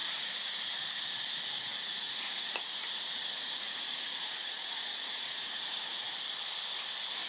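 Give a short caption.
Steady, high-pitched chorus of forest insects, a continuous shrill buzz with a fast pulse, with a few faint clicks.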